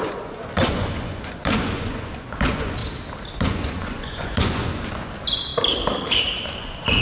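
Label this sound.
basketball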